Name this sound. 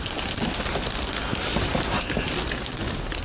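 rustling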